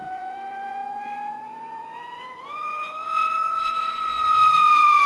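Electric motor and pusher propeller of a Multiplex Funjet RC jet on a six-cell setup, whining in a fast pass: the pitch climbs, jumps up once, swells to its loudest, then starts to drop as the model goes by.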